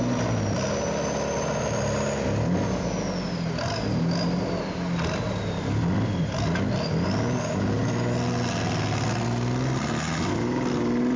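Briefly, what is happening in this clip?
Off-road 4x4 engines revving hard and unevenly as the vehicles churn through deep mud, the pitch repeatedly rising and falling.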